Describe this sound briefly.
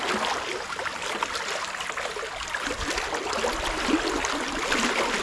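Fast, rippling river current rushing steadily.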